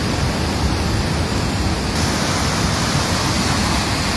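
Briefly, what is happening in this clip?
Loud, steady rushing of a flooded river running over its banks, an even roar of water with no pauses.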